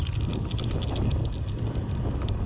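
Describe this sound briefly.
Riding sound of a bicycle on a paved path: a steady wind rumble on the microphone with tyre hiss and scattered light clicks and rattles from the bike.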